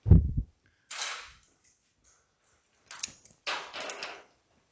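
A hand-shaped sheet-metal fender panel being handled against the car's buck during a test fit: a heavy thump just after the start, then short spells of scraping and rustling as the metal is shifted against the buck.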